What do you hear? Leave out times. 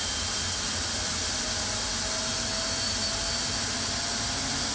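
General Electric F110-GE-100 afterburning turbofan running up on a hush-house test stand.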